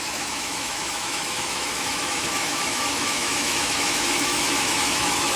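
Steady mechanical drone of a running engine or machine with a hiss over it, slowly growing louder.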